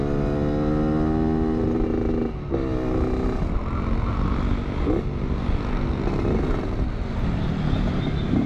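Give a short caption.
Yamaha RX-King 135cc two-stroke single-cylinder motorcycle engine accelerating hard several times. Its pitch climbs steeply.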